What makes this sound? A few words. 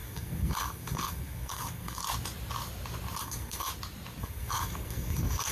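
twisty puzzle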